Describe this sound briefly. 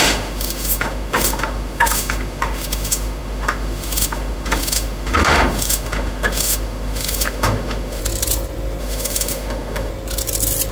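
Intermittent clatter of objects being handled: scattered light clicks and knocks, with a few louder knocks spread through, over a faint steady hum.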